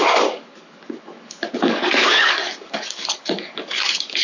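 Cardboard packaging being handled: a sharp knock at the start, then the box's cardboard insert scraping and rustling as it is pulled out, with light clicks and knocks.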